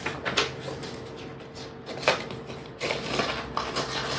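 Plastic binder sleeves crinkling and rustling as photocards are handled and slid into the pockets: a few sharp crinkles, then a denser rustle from about two and a half seconds in.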